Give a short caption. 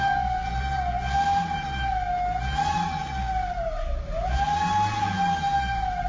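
A loud, steady high whine from a stationary car with its engine running, over the low running of the engine.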